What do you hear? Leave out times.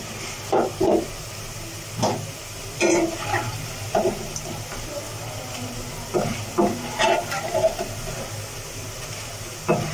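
Crisp potato chips frying in hot oil in a wok, a steady sizzle, with frequent short knocks and scrapes as a metal spatula and a steel mesh strainer stir and lift the chips against the pan.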